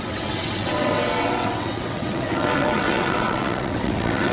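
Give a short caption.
CN diesel freight locomotives sounding a multi-note air horn in a series of long and short blasts for a road crossing, getting louder as they approach, with the engines running under them.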